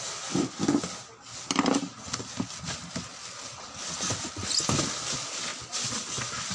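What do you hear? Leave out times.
Cardboard shipping box being opened by hand: tape peeled off and flaps scraped and pulled open, giving irregular scratchy rustling and light knocks.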